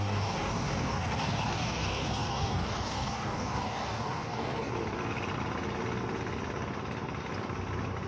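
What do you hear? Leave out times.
Truck driving, heard from beneath the rear axle: a low engine drone rises in pitch several times as it accelerates, over continuous tyre and road noise.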